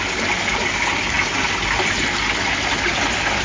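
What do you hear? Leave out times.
Steady trickle and splash of running water in a koi pond, with an even level throughout.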